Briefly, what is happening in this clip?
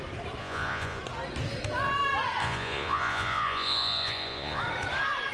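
Youth basketball game in a gym: a basketball bouncing on the hardwood and sneakers squeaking, with spectators' voices and shouts echoing around the hall.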